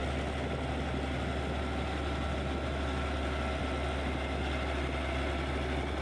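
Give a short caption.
Caterpillar D6G crawler dozer's diesel engine running steadily under load as the blade pushes wet soil, a continuous low drone.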